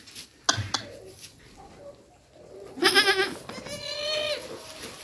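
Goat kid bleating twice: first a loud, quavering bleat about three seconds in, then a longer, steadier bleat right after. A few sharp taps come earlier, near the start and about half a second in.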